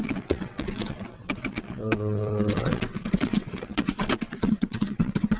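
Quick typing on a computer keyboard, keys clicking in fast irregular runs, with a brief steady low hum about two seconds in.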